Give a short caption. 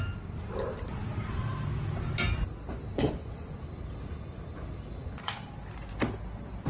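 Metal ladle and lid clinking irregularly against a metal soup pot and bowl, with soup pouring and dripping as it is ladled out.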